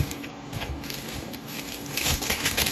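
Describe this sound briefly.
Plastic zip-top bag and plastic-wrapped sausage tray being handled: scattered light knocks and taps.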